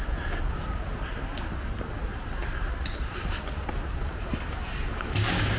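Outdoor city-street background: a low steady rumble with a few faint clicks, and a short louder thump about five and a half seconds in.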